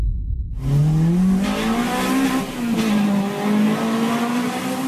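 A car engine: a low rumble, then about a second in the revs climb steadily and hold high, wavering a little, before fading near the end.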